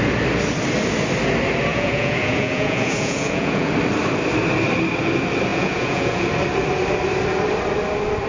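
Metro-North M8 electric multiple-unit train pulling out along the platform and moving away: a steady, loud rumble of wheels on rail, with electric traction motor whine slowly shifting in pitch.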